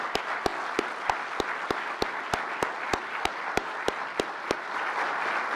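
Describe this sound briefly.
Audience applauding.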